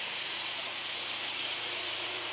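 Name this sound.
truck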